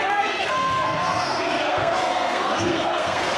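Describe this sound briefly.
Basketball game sounds in a crowded gym: a ball bouncing on the hardwood court amid the continuous voices and shouts of the crowd.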